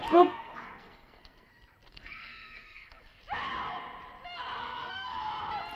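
A woman screaming on an old film soundtrack: a sudden loud cry just after the start, then longer wavering screams.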